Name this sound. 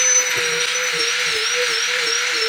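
angle grinder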